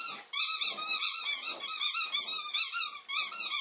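Bernese mountain dog puppy whining, a run of high, wavering whines with short breaks between them.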